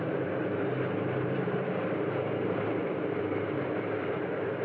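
Diesel-electric locomotive engine running with a steady, even drone.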